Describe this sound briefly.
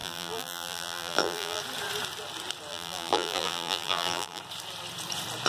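Banana-and-semolina fritters sizzling as they deep-fry in hot oil in an iron kadai.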